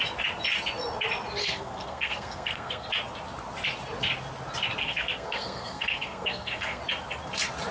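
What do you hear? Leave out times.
A flock of red-winged blackbirds calling.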